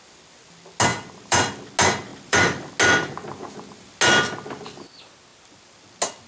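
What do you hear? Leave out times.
Hammer blows on a driveshaft U-joint yoke, driving the bearing cups out with the old U-joint cross as a driver.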